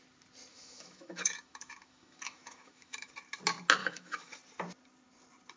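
Light metallic clicks and clinks of the brass astrolabe's hanging ring and shackle being handled and fitted, in scattered taps that are loudest around three and a half seconds in.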